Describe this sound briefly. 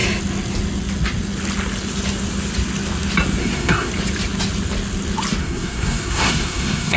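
Hot rendered pig lard ladled over pork cracklings in a steel saucepan, crackling and sizzling with scattered sharp pops. A steady low hum runs underneath.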